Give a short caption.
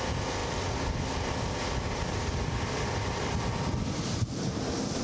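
Fishing boat's outboard motor running under way: a steady engine drone mixed with wind buffeting the microphone and water rushing past the hull.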